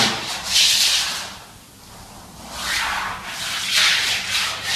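Vinyl wallpaper strip rustling and swishing as it is slid and smoothed by hand against the pasted wall, about five strokes.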